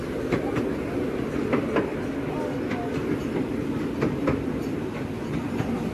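Miniature railway train running along its track, heard from aboard: a steady rumble with irregular clicks of the wheels over rail joints.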